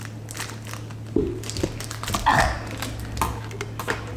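Candy wrappers crinkling and crackling in small hands as Reese's peanut butter cups are unwrapped, with a single knock about one and a half seconds in.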